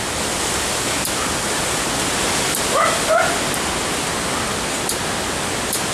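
A dog gives two short yips about two and a half seconds in, each rising in pitch, over a steady outdoor hiss. Light, sharp clicks come every second or so, fitting pruning shears snipping bonsai twigs.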